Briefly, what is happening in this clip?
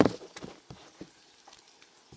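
African bullfrog chomping on nightcrawlers: a scattering of sharp clicks and knocks as its jaws snap shut on the worms.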